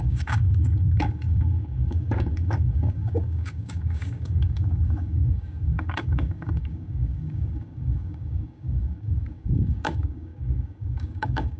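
Plastic air-filter box cover of a Honda Dream 110 being fitted and pressed into place by hand: scattered plastic clicks and knocks, with two sharper snaps near the end, over a steady low rumble.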